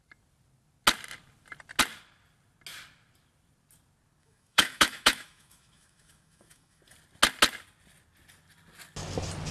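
Polar Star HPA-powered airsoft DMR firing single shots, about eight sharp cracks in irregular groups: a few spaced a second apart, then a quick triple and a quick pair. Steady outdoor field noise sets in near the end.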